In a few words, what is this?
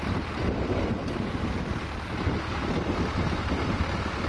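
tractor engine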